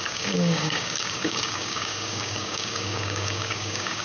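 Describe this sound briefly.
Soy-sauce broth with shrimp, cabbage, carrots and glass noodles simmering and bubbling in a pan while a wooden spatula stirs it, with a few sharp knocks of the spatula against the pan. A low steady hum runs underneath.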